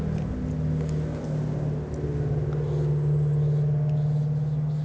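A steady low hum of a running motor, growing a little louder toward the middle before easing off slightly.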